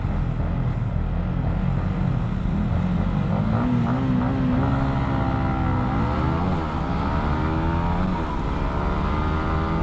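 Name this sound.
motorcycle engine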